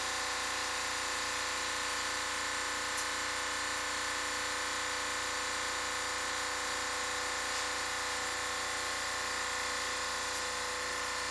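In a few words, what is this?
air compressor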